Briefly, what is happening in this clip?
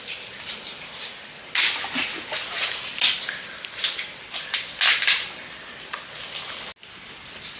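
Water splashing and sloshing in short bursts at irregular intervals, over a steady high insect drone.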